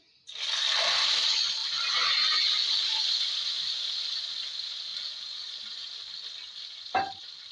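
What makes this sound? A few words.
sizzling oil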